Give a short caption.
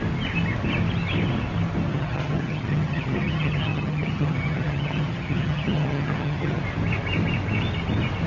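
Jungle animal calls.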